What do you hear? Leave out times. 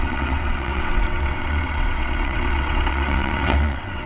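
Motorcycle engine running, heard from the bike it is mounted on.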